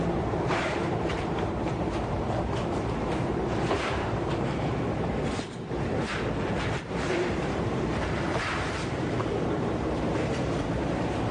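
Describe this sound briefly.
Large steam cabinet running with a steady rushing steam noise and a low hum, while a wheeled metal rack of trays is rolled in and rattles, with several short metal clanks. This is the loading of raw ba-wan for steaming.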